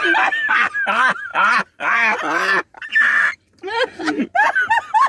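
Hearty laughter in rapid, pitched bursts, with a short break about three and a half seconds in.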